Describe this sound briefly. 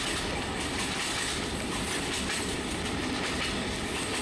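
Regional passenger railcar running at speed, heard from inside the coach: a steady loud rumble of wheels and running gear, with repeated clicks of the wheels passing over rail joints.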